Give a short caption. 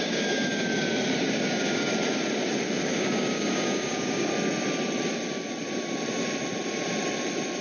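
Wren MW44 model turboshaft turbine running on kerosene: a steady high whine over a rushing exhaust.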